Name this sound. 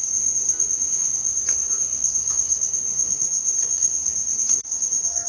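high tone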